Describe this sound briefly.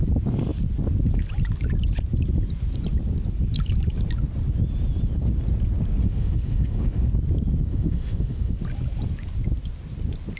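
Wind buffeting the microphone as a loud, steady low rumble, with faint small splashes of shallow water as a bonefish is held in it.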